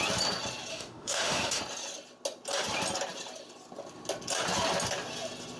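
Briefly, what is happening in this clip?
Recoil pull-starter of a Baja 196 single-cylinder four-stroke mini bike engine yanked again and again, each pull a short loud burst, with the engine trying to start but not settling into a run. A quick run of rapid clicks comes in just before the pulls begin.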